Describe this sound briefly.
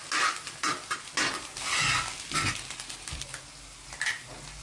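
Eggs and chopped greens frying in a wide metal pan, sizzling, while a metal spoon scrapes and taps against the pan as they are stirred.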